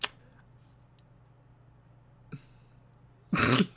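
A man stifling laughter: a short sharp burst of breath about a quarter second in, a faint one midway, then a louder burst of laughing breath near the end.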